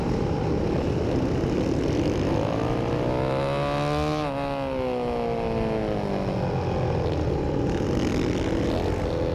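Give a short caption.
Supermotard motorcycle engine at racing speed, revving up and down through gear changes as it accelerates.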